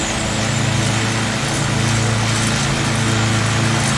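Petrol engine running steadily at a constant speed.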